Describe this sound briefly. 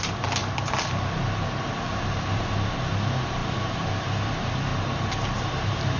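A steady low hum of kitchen room noise.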